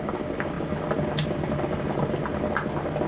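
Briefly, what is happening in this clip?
Water boiling hard in a tin can, heated by a ceramic power resistor submerged in it: a steady rushing bubble with a steady hum underneath.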